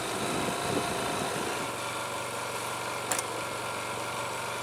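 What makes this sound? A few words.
vehicle engine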